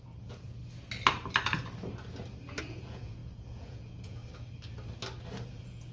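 Metal hand tools and motorcycle parts clinking and knocking, with a quick cluster of sharp clanks about a second in and a few single clicks after, over a steady low hum.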